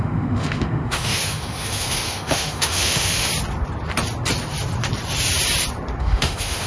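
Push broom's bristles sweeping across brick pavers in repeated scratchy strokes, each about a second long, with a few light clicks between them.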